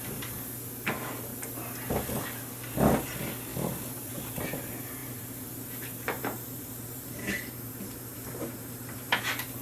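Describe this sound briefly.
Scattered small clicks and knocks of hands picking up and setting down tools and parts on a workbench.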